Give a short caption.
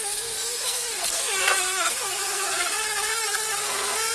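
Handheld rotary tool spinning a small brass wire wheel against pressed-steel toy parts, scrubbing off rust: a high buzzing whine over a steady scratching hiss.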